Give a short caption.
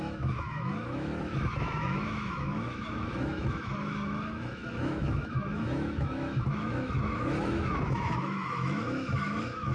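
Muscle car's V8 engine heard from inside the cabin, revving up and down repeatedly under hard driving.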